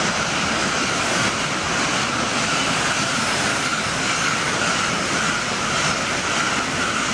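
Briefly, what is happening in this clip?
N700 series Shinkansen passing through the station at speed.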